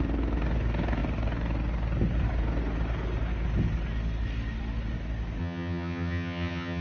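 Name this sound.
helicopter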